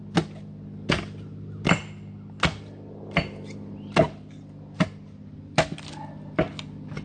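Hatchet chopping nine times in a steady rhythm, about one blow every three-quarters of a second, cutting through the stringy fibres that still hold a split sycamore log together. Lighter crackling near the end.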